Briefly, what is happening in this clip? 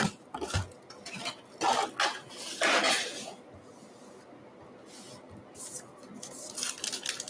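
Cardboard card box and foil trading-card packs being handled on a wooden table.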